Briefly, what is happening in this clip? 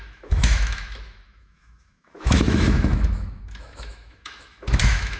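Honda dirt bike engine being started: a string of short tries, each spinning the engine briefly and dying away.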